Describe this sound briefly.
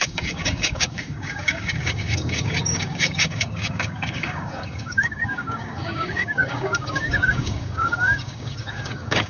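Bamboo being split and shaved into slats with a blade.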